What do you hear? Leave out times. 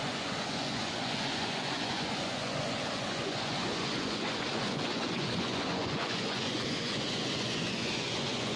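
Waterfall's steady rush into its plunge pool.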